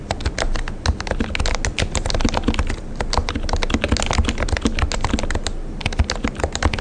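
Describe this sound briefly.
Fast continuous typing on an HHKB Professional 2 keyboard with Topre switches lubed with Krytox 205g2 and Permatex-lubed stabilizers: a dense stream of keystrokes with a few brief pauses.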